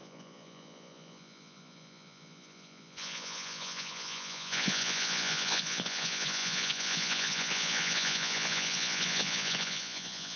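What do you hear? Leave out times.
Food frying in a pan.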